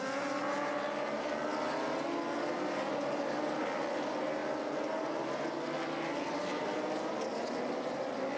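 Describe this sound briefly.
A field of superbike endurance racing motorcycles going by at racing speed, many engines overlapping, their pitches rising and dipping as they accelerate and shift.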